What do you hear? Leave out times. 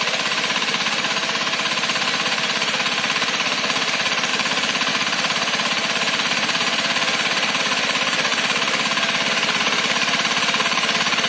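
Power tiller's single-cylinder diesel engine running steadily with a rapid knocking chug as it works the field, growing a little louder as it comes nearer.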